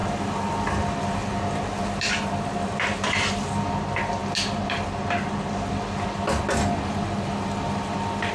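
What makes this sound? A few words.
spatula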